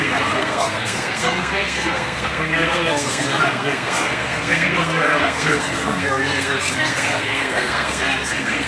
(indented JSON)
{
  "title": "E Liberty St, Ann Arbor, MI, USA - Avalon, 11:30 am Saturday morning",
  "date": "2018-03-31 11:30:00",
  "latitude": "42.28",
  "longitude": "-83.75",
  "altitude": "257",
  "timezone": "America/Detroit"
}